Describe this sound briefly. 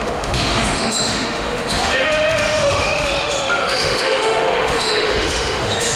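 Basketball shoes squeaking on a hardwood court in many short, high chirps, with a basketball bouncing as it is dribbled, over players' shouts in a reverberant sports hall.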